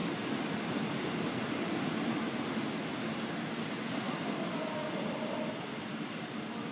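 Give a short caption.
Electric commuter subway train running along the platform: a steady rumble of wheels on rail.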